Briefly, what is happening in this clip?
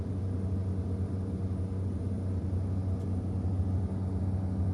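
Cessna 208 Caravan's single Pratt & Whitney PT6A turboprop and propeller droning steadily in flight, heard from inside the cabin: a loud, even low hum with a thin, steady high whine above it.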